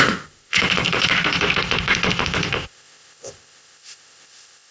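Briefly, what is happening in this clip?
Typing on a NuPhy Gem80 mechanical keyboard as a sound test, a rapid run of key clacks.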